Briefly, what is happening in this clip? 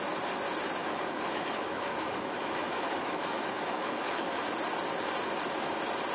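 Steady road and wind noise of a car driving at speed, an even hiss with little low rumble and no change in level.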